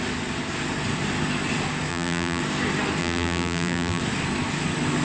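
Plastic packing-net extrusion machine running steadily, a continuous mechanical hum and drone with no breaks as the soft PE mesh sleeve is drawn out.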